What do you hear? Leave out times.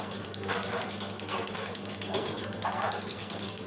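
A steady run of quick, light taps.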